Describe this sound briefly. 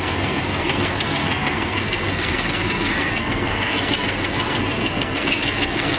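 Freight train of hopper wagons rolling past behind SD40 and U20 diesel locomotives, with a steady clatter of wheels on the rails. The locomotives are drifting with the throttle off as the train starts downhill.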